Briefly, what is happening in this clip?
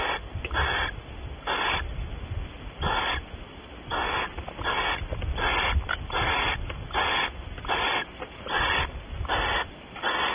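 Barn owl giving a long series of short, raspy calls, over twenty of them.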